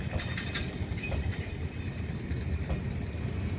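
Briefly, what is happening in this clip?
Freight train of loaded flat wagons rolling slowly past, with a steady low rumble, small wheel clanks and squealing wheels.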